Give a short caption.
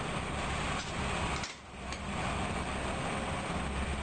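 Train running along the track, heard from the driver's cab: a steady engine drone over rolling noise.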